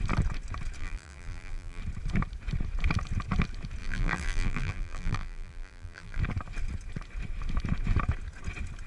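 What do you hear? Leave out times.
Mountain bike riding downhill over a rough, stony trail: a steady rumble of wind on the microphone with frequent rattles and knocks as the bike and its tyres hit rocks.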